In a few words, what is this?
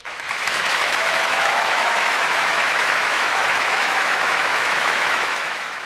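applause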